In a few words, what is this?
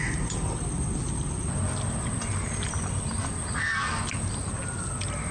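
crow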